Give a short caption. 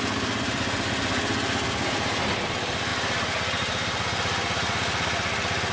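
Small vintage tractor's engine running steadily at a low speed through an upright muffler.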